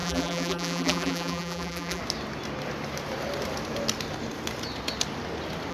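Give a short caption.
A flock of feral pigeons feeding at close quarters, with soft cooing over a steady rustle.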